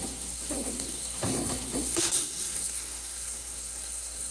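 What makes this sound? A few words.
rivet puller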